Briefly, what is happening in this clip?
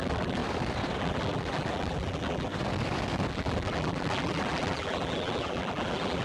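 Hurricane wind blasting the camcorder microphone.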